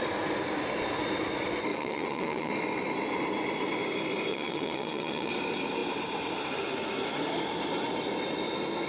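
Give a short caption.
Continuous, even mechanical rumble with faint high whines over it, with no pauses or sudden sounds.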